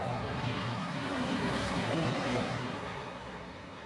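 A ball rolling across a hard stone floor: a low rumble that builds to its loudest about two seconds in, then fades.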